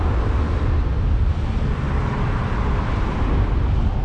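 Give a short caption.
Wind rumbling on the microphone during a bicycle ride, with road traffic noise that swells and fades a few times.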